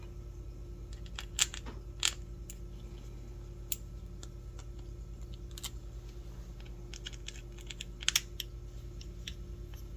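Sparse sharp clicks and taps of small metal parts being handled and fitted on a jigsaw's aluminium gear housing: a few clicks about one and a half seconds in, single taps later, and a quick double click near the end, over a faint steady hum.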